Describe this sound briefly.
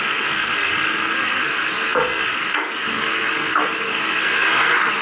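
Vertical band saw running steadily, its blade hissing through wood as planks are fed through it.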